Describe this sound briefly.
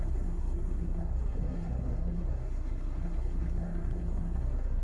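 Charter boat's engine running steadily with a low hum.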